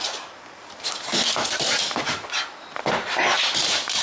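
Dog right up at the microphone making excited play noises, with a fast run of scratchy clicking from about a second in.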